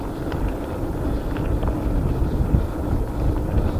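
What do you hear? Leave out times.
Mountain bike being ridden along a trail: wind buffeting the microphone over a steady rumble of tyres on the ground, with scattered small clicks and rattles from the bike.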